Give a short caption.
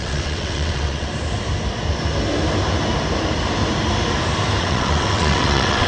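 Bombardier R179 subway train pulling into an underground station: a rumble that builds as it approaches, a falling whine as it slows along the platform.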